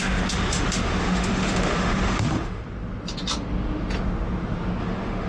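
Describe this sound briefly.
Steady machinery hum with a constant low drone and scattered light metallic clicks.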